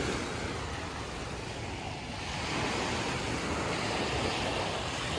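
Small ocean waves breaking and washing up a sandy beach, the surf swelling louder about halfway through.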